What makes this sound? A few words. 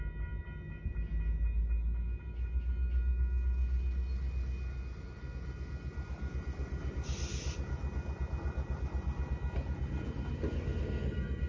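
freight train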